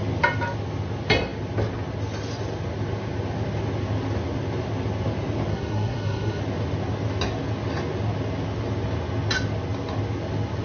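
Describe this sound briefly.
Shredded cabbage and vegetables sizzling in a hot wok over a gas burner as they are stir-fried, with a spatula scraping and knocking now and then against the wok.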